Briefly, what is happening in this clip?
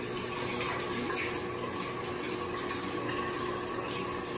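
Tap water running steadily into a sink, with soft splashes as water is cupped in the hands and splashed onto the face to rinse off facial wash.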